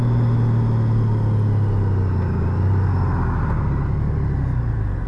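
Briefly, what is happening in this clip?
Honda Gold Wing flat-six engine running under way, with road and wind noise.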